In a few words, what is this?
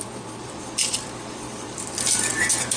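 seasoning shaker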